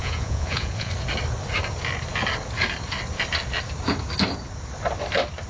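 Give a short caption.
Footsteps crunching on a sandy, leaf-littered path as a person walks in.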